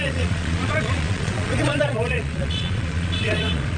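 Steady low rumble of street traffic and idling motorcycles, with several people's voices talking over it.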